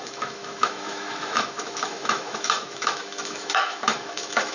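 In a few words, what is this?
can opener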